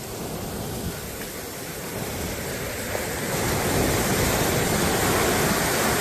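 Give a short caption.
Ocean surf breaking and washing over the shallows in a steady rush of foam.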